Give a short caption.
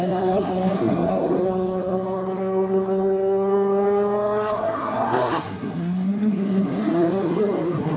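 Ferrari V12 supercar engines revving hard.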